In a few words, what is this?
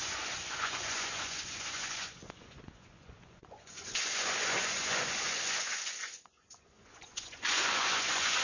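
pouring water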